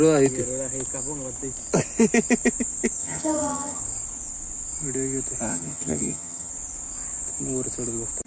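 Steady high-pitched trill of insects, unbroken throughout, with low human voices coming and going underneath.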